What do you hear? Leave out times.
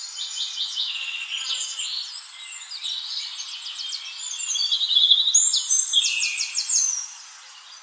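Songbirds singing.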